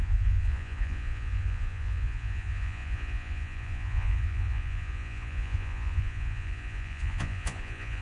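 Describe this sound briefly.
Steady low rumble of an engine on an outrigger fishing boat, with a few sharp knocks.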